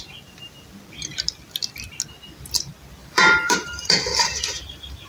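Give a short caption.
A steel ladle clinking against an aluminium cooking pot and a serving bowl as curry is scooped out and poured.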